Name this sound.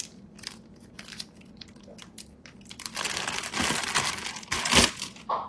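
plastic bag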